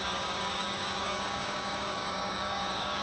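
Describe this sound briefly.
Walkera QR X350 PRO quadcopter's electric motors and carbon-fibre propellers humming steadily in flight, a many-toned whine that holds its pitch.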